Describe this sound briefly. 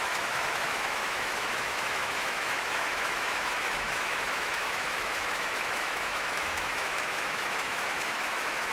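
Audience applauding.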